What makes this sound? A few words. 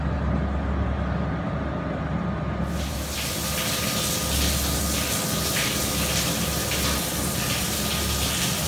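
shower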